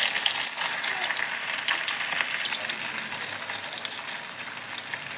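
Bread rolls deep-frying in hot oil in a kadhai: a dense, crackling sizzle, loudest right as a freshly added roll hits the oil and easing gradually as it settles.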